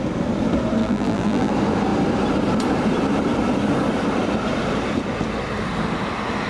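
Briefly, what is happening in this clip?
Articulated tram pulling away and passing close by, its motor whine rising in pitch as it gathers speed over the rumble of wheels on rail.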